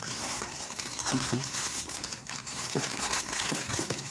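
A plastic postal mailer bag crinkling as hands pull it open around a box, an irregular run of crackles.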